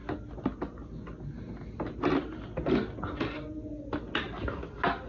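Irregular light clicks and taps of plastic toy playset pieces being handled and fitted together.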